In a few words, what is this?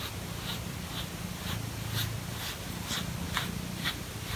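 cat brushing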